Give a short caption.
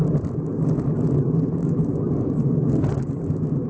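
Subaru rally car's flat-four engine pulling hard under load as the car speeds up on a gravel road, heard from inside the cabin, with a steady patter of gravel crackling against the underside.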